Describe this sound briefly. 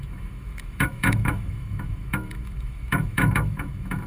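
Whitby 42 sailboat under way: a steady low rush of wind and water along the hull.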